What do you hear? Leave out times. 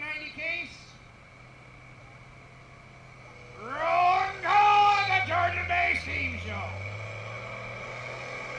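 Antique tractor engine working hard under load as it pulls the weight sled and puffs black smoke.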